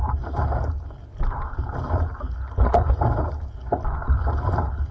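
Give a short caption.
Water splashing and rushing along an outrigger canoe's hull with each paddle stroke, heard close up at the waterline.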